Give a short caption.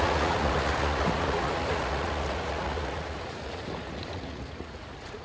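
Sea waves washing, with a low rumble of wind on the microphone.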